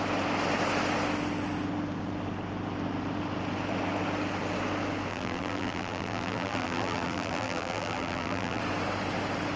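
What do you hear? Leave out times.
Small sea waves breaking on a sandy shore.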